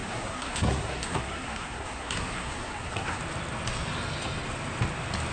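Hand kneading soft butter-and-flour biscuit dough in a stainless steel bowl: faint scattered taps and knocks of hand and dough against the steel, the loudest about a second in.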